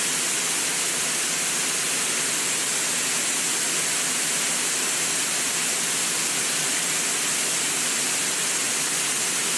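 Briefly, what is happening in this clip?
River water pouring over a low waterfall: a steady, unbroken rushing hiss.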